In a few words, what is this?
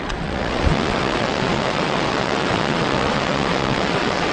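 stream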